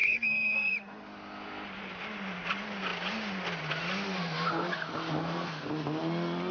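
Rally car engine approaching at speed, its revs rising and falling repeatedly as it brakes and turns, then climbing steadily near the end as it accelerates away. A short, loud, high-pitched tone sounds just before the engine comes in.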